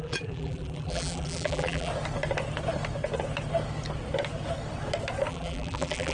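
Corn kernels dropping into and against the metal hopper of a hand-crank meat grinder, and onto a glass plate. It is a scattered, irregular run of light clicks and taps that starts about a second in.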